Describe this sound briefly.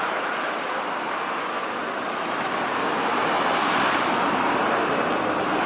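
Steady motorway traffic: the tyres and engines of hearses, cars and escort motorcycles driving past below, swelling a little as vehicles pass.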